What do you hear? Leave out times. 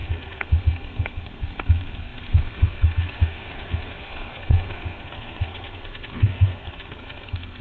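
Trail motorcycle engine running.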